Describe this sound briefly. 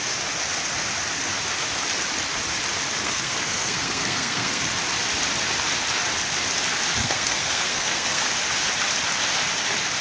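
Heavy hail falling steadily on concrete pavement and steps, a dense, even patter.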